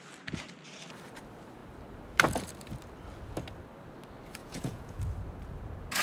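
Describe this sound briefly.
A saw cutting through evergreen branches in runs of quick back-and-forth strokes, with short pauses between cuts.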